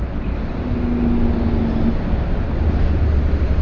金斗宮, 頭城鎮外澳里 - Coast
Sound of the waves, Traffic Sound, Birdsong, Hot weather
29 July 2014, ~15:00